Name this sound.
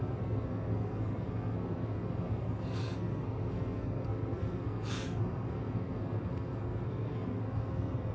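car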